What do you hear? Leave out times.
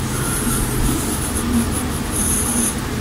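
Pencil scratching across drawing paper while sketching: faint, in a few separate strokes.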